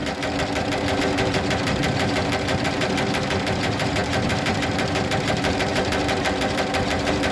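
Electrically driven combine side knife running: the vertical reciprocating cutter blade makes a fast, even mechanical clatter of several strokes a second.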